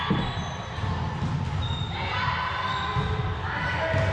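Indoor volleyball game echoing in a gym hall: a ball thump about a third of a second in, over steady low hall rumble, with several short high held tones and faint voices.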